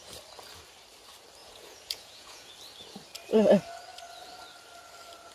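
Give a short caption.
Cooked snails being eaten by hand.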